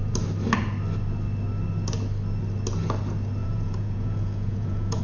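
About six sharp, irregularly spaced clicks from a computer keyboard or mouse, over a steady low hum.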